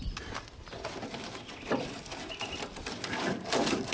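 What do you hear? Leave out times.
Cut grass and the plastic brush bristles of a Countax powered grass collector being raked and flicked by a gloved hand.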